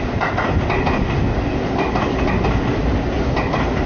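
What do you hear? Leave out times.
Seibu 6000 series electric train with a SiC-VVVF inverter running into the station, its wheels clicking over rail joints and points.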